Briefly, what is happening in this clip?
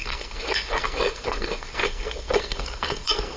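Close-miked eating sounds of someone biting and chewing large steamed dumplings, a dense run of small wet mouth clicks.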